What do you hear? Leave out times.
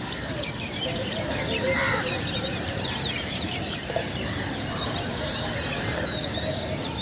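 Rural outdoor ambience of small birds chirping throughout.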